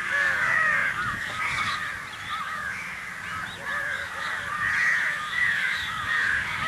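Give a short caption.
A large flock of crows cawing, many overlapping calls at once in a continuous din.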